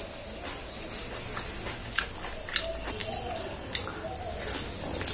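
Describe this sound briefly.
Close-up mouth sounds of a person eating khichdi by hand: soft wet chewing with scattered short clicks.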